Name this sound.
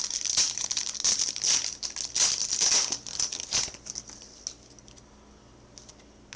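card pack wrapper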